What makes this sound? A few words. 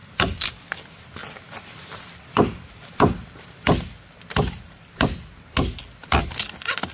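wood chopping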